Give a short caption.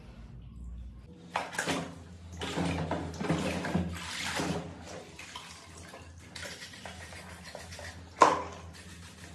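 Metal computer parts being sloshed and scrubbed by hand in a basin of soapy water: irregular splashing and swishing.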